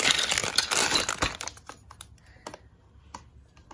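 Clear plastic packaging bag crinkling for about the first two seconds as a toy part is drawn out of it, then scattered light clicks and taps of a hard plastic toy shelf being handled.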